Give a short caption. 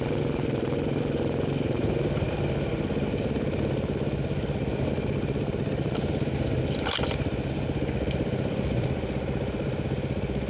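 Off-road dirt bike engines running at low speed on a rough forest trail.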